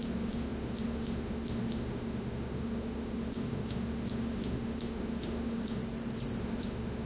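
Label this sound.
relay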